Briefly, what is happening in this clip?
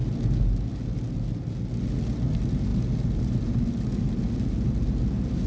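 Steady low rumble of a car driving on a rain-soaked road, heard from inside the cabin: engine and tyres on wet asphalt.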